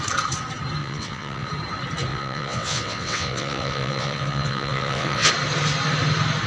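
Steady low background hum with a faint high whine, broken by a few sharp clicks.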